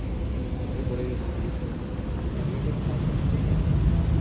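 Steady low rumble of a car ferry under way, its engines and churning wake heard from the open deck with wind buffeting the microphone. It swells louder about three seconds in.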